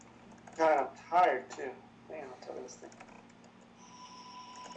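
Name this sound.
voice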